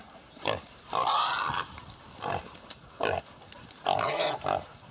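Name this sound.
pig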